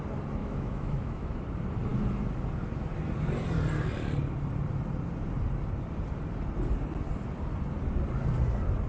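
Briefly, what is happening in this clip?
Motorcycle engine running at low speed in slow, heavy city traffic, with the drone of surrounding car and bus engines.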